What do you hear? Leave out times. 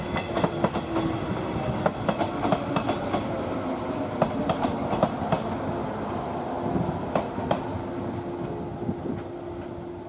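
Shinano Railway 115 series three-car electric train running past at close range, its wheels clicking over the rail joints with a steady hum underneath. The sound builds up.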